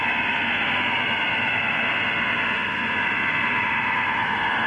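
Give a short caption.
STANAG 4285 military data signal received on shortwave at 6333 kHz: a steady, dense hissing buzz filling the radio's audio band, with slow sweeping fades running through it. The signal is carrying the repeated IDR station identification shown by the decoder.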